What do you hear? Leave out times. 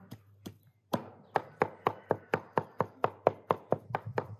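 Blade chopping raw meat on a round wooden chopping block.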